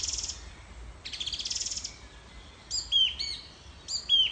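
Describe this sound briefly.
Small songbirds chirping and singing, many short high calls in quick succession, some sweeping down in pitch.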